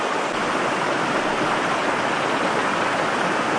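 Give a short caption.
Forest stream running, a steady unbroken rush of water.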